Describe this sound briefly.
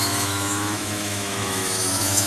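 Petrol brush cutter engine running steadily at working speed, its pitch dipping and rising a little as the blade cuts through standing rice stalks.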